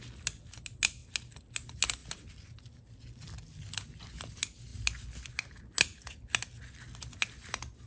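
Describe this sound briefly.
Irregular metallic clicks from a TH350 transmission governor being worked by hand, its weights and valve knocking as it is tested to see whether the freshly honed valve slides freely. Rustling and rubbing from gloved hands is heard a few times.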